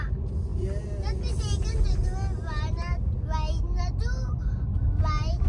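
Steady low rumble of a car driving, heard from inside the cabin, with voices over it throughout.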